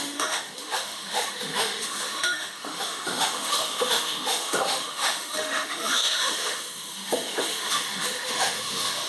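Metal spoon scraping and knocking irregularly against the sides and bottom of an aluminium cooking pot as a masala is stirred, over the sizzle of the masala frying in oil.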